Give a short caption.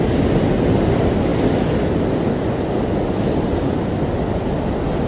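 Ocean surf breaking and washing up a sandy beach among rocks, a continuous wash of waves.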